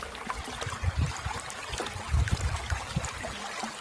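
A creek's water running steadily, with scattered small ticks and dull low bumps now and then, the strongest about two and a half seconds in.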